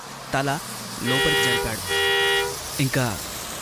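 A vehicle horn sounds two blasts of about half a second each, with a short gap between them, over a running engine.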